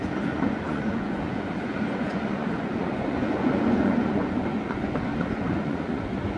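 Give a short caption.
SR Merchant Navy class No. 35006, a three-cylinder Bulleid Pacific steam locomotive, passes close by under steam.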